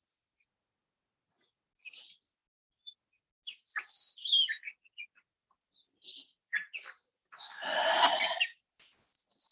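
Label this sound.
pet bird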